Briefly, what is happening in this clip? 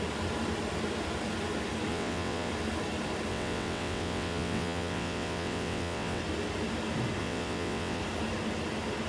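Electric soybean grinder running steadily while it mills soaked soybeans with water into slurry, a constant hum with hiss.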